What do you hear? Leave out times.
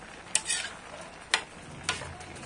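Metal spatula and spoon scraping and knocking against a large aluminium wok as chop suey vegetables are stirred and tossed: sharp clinks in irregular runs of strokes, over a steady low frying hiss.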